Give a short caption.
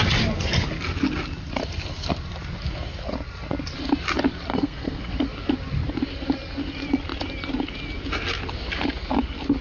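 Lamb eating pellets from a plastic feeder: irregular faint nibbling and nosing in the pellets, with a few louder bursts of animal noise.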